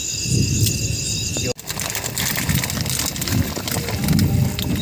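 Night insects trilling in several steady high tones over a low rumble; they cut off about one and a half seconds in, followed by scattered clicks and clatter around a pot on a wood fire.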